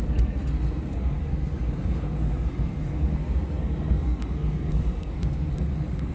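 Steady low rumble inside an Airbus A320 cabin as it taxis: its engines running and its wheels rolling along the taxiway, with a few faint clicks.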